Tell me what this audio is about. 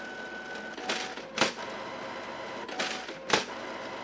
Sound effects > Objects / House appliances
Recording of a Canon Pixma TS3720 all-in-one printer. To get this recording, the microphones were placed inside the edge of the printer. Then we set the printer off. Do not attempt this yourself without an expert assisting you, as I had a printers expert with me when setting this up.